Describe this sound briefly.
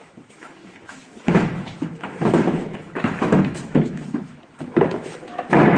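Wooden stage scenery (flats, crates and platforms) being carried and set down on a stage floor: irregular knocks and thuds with some scraping, echoing in a large hall.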